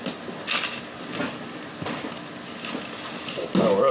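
Scattered soft clicks of fingers pressing the keypad buttons on a handheld refrigerant identifier, with one louder knock of the unit being handled near the end.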